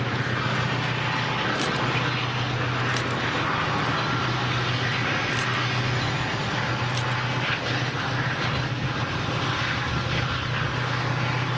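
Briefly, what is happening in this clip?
Diesel freight locomotives running at a steady pace, a constant low engine drone over a broad rumble from the train.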